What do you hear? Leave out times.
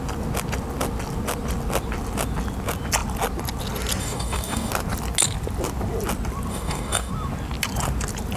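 A person chewing and crunching a meal of blanched cockles and raw vegetables close to the microphone.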